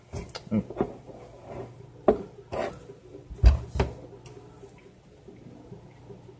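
A spoon scraping and clinking in a cup of brownie as it is eaten: several short scrapes and knocks in the first four seconds, fainter and sparser after that.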